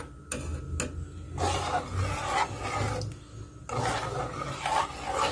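Metal ladle stirring thick dal in a stainless steel pot, scraping against the pot in several rough strokes with a short pause in the middle.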